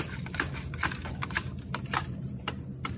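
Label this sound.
knocking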